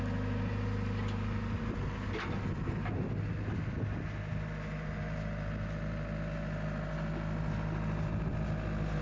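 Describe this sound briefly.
Compact tracked excavator's diesel engine running steadily, its tone shifting a few times as the machine works and moves. A couple of sharp knocks stand out along the way.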